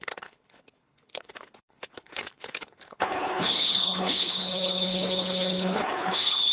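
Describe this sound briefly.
Metal lathe turning down a steel Tesla Model S half-shaft: the machine runs with a steady hum of held tones and a high whine from the cut.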